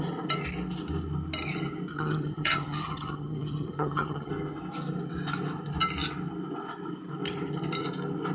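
Metal spoon and fork clinking and scraping against a glass plate of cooked vegetables, a handful of short sharp clinks over a steady low hum.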